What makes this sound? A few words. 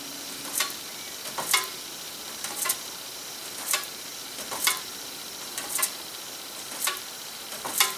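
fan blade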